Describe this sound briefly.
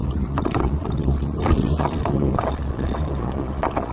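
Choppy sea water slapping and splashing against a Hobie Compass kayak's hull as a hooked fish tows it along, in irregular splashes, with wind buffeting the microphone.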